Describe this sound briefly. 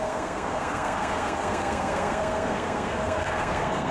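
Turbofan jet engines of an Embraer E190-E2 rolling along the runway.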